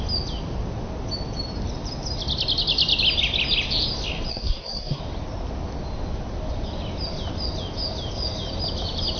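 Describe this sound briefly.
Small birds chirping.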